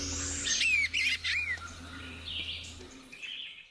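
Recorded birdsong: a few quick, swooping whistled calls about a second in, then fainter calls as it fades out near the end.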